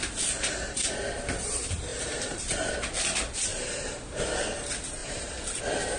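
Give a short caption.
A man breathing hard and fast, short puffs of breath one after another, from the exertion of a kettlebell workout.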